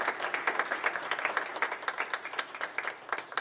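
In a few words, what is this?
applause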